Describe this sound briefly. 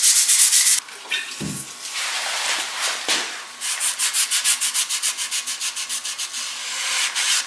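Paintbrush bristles swishing a dark wood stain onto a bare wooden chair frame.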